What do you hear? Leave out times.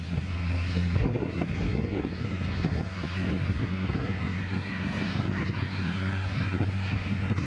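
Single-engine high-wing light aircraft's piston engine and propeller running steadily.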